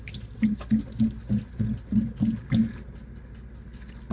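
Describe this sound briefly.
Grapes being swished and rubbed by hand in a bowl of baking-soda water in a stainless steel sink.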